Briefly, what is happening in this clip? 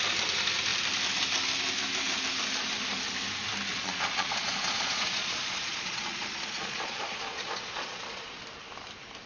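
Model Ivatt Class 2MT 2-6-0 locomotive and its coaches running along model railway track: a steady mechanical whir with fine rapid ticking from motor and wheels.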